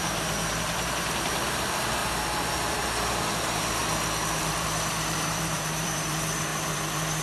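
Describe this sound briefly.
Rice combine harvester's engine running steadily while the machine cuts and threshes standing rice.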